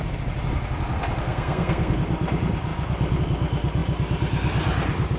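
Motorcycle engine running under way, with a steady, rapid low pulsing beat from its exhaust.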